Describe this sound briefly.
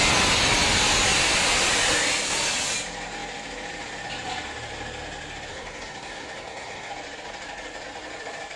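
Workshop noise.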